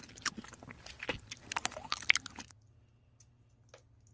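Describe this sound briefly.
Kitten chewing and smacking wet canned sardine-and-tuna cat food: rapid, wet, close-up mouth clicks.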